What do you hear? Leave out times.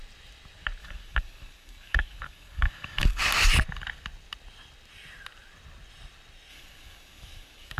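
Handling and wading noise in a shallow stream.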